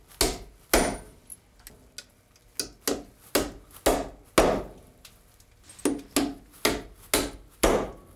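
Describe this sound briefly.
Hammer driving hanger nails through a metal joist hanger into a wooden carrying beam.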